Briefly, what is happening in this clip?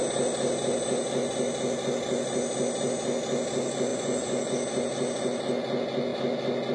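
Simulated diesel engine idling steadily from a LESU 6x6 RC dump truck's sound unit.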